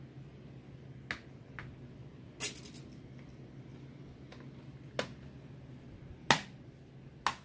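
Plastic snap clips of an Asus X441BA laptop's top case clicking into the base as it is pressed down along the edges: about half a dozen sharp clicks at uneven intervals, the loudest near the end, over a low steady hum.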